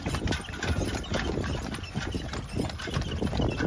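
Horse's hooves clip-clopping on an asphalt road as a horse-drawn carriage moves along.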